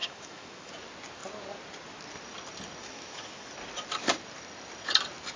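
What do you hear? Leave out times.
Domestic hens moving about in a plastic hen house: a few sharp taps and clicks.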